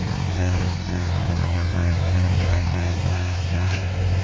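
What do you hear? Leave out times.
Diesel engine of a red Massey Ferguson tractor running steadily under load while it pulls a cultivator.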